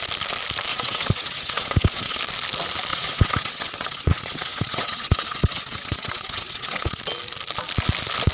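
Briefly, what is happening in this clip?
Parrotfish skin deep-frying in hot oil in a stainless steel wok: a loud, steady sizzle with many sharp pops and crackles throughout.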